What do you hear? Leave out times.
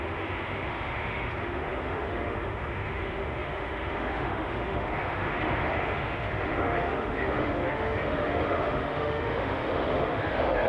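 Airbus A380's four Rolls-Royce Trent 900 jet engines running as the airliner rolls past on the ground.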